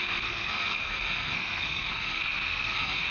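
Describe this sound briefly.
Group of motorcycles cruising at highway speed: steady engine drone mixed with wind and road rush.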